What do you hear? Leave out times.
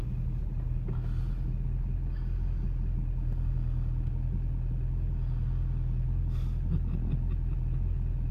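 Truck engine heard from inside the cab, pulling steadily under load with a deep drone.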